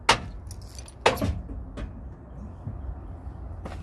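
Hammer blows on the metal of a 2010 Ford Crown Victoria's rear end as it is knocked loose for removal: two sharp strikes about a second apart, then a lighter one.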